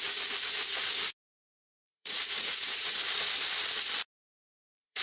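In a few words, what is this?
spray gun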